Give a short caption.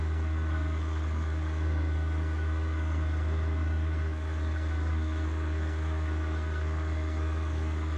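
John Deere 1025R compact tractor's three-cylinder diesel engine running steadily at an even speed, with a strong low hum.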